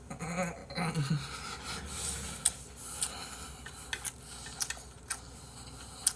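Close-up mouth sounds of eating Jjapaghetti black-bean instant noodles: slurping and chewing, with a few sharp clicks scattered through.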